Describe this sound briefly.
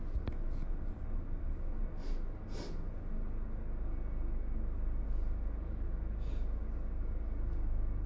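Elevator car descending: a steady low rumble of the car in motion.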